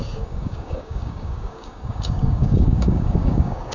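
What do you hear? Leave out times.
Close-up chewing of boiled pork, wet and smacking with sharp mouth clicks throughout.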